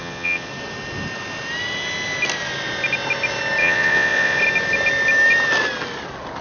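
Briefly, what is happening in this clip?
Electric motor and propeller of a Durafly T-28 V2 RC plane whining as it taxis on the ground.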